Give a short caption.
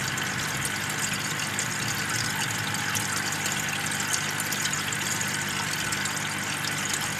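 Aquarium aeration: an air pump humming steadily while an air stone on its airline bubbles continuously in the tank, with faint ticks of bursting bubbles.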